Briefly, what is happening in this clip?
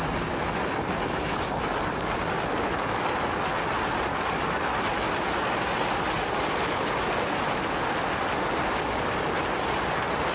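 Steady rush of wind and tyre noise from an electric scooter ridden at speed over wet pavement, picked up by a camera microphone mounted on the scooter.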